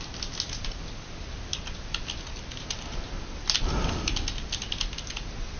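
Computer keyboard typing: faint key clicks in a few short runs.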